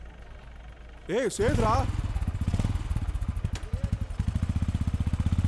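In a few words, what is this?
motorcycle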